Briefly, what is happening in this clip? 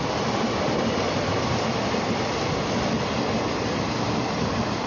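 Kharagpur–Khurda Road Express passenger coaches running through the station at speed without stopping: a steady run of wheel-on-rail noise from the passing train.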